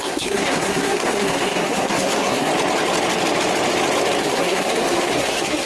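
Radial engine of an Antonov An-2 biplane running, a rapid, even mechanical pulsing that starts abruptly.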